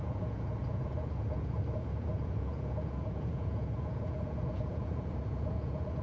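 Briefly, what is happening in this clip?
Inside a 2009 NABI 40-foot transit bus under way: the Cummins ISL9 diesel engine and ZF automatic transmission run under a steady low road rumble.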